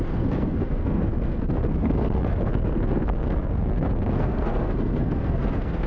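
Steady wind rumble on the microphone of a motorcycle riding at speed, mixed with the bike's running and road noise.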